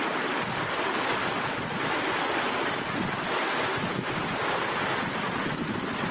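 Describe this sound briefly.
Steady rushing of a small rocky upland stream running over stones and little cascades.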